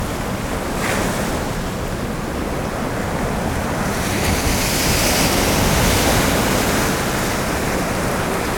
Whitby, UK - high tide ...
high tide ... lavaliers clipped to sandwich box ... bird calls from ... redshank ... rock pipit ... oystercatcher ... black-headed gull ... herring gull ...